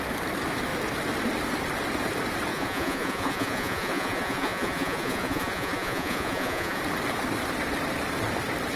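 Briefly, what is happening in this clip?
Steady, even rushing noise like flowing water.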